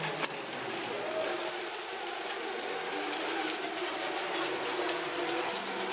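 Several small electric RC racing boats of the ECO MINI class running together: overlapping motor whines that waver in pitch, echoing in a tiled pool hall. One sharp click about half a second in.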